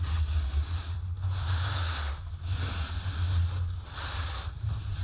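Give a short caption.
Wind buffeting the camera microphone as a strong low rumble.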